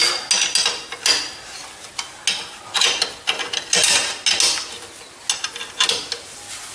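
Metal clicks and clinks of a hand wrench working the bolts on a steel spindle bracket: an irregular string of sharp ticks in small clusters, with a louder clink near the end.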